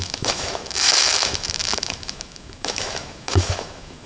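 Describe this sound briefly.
Fireworks display.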